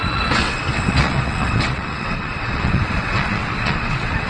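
New York City subway train of R160 cars running on elevated track, over a steady rumble and hiss. Its wheels click sharply over rail joints about five times.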